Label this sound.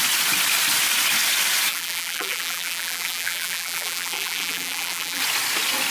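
frying food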